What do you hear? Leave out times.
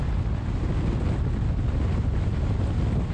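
Steady wind rushing and buffeting over the microphone of a camera on a moving car, mixed with low tyre and road noise from driving on a paved highway.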